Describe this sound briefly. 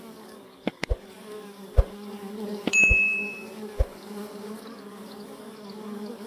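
Melipona stingless bees buzzing around flowers: a steady hum throughout.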